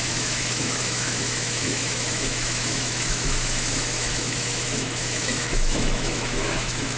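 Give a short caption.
Meat sizzling on an electric hot pot and grill combo: a steady frying hiss.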